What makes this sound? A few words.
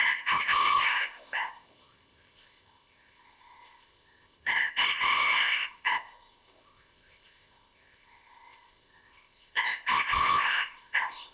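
rooster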